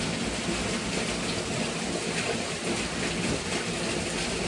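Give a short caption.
Heavy thunderstorm rain pouring down in a steady, even hiss.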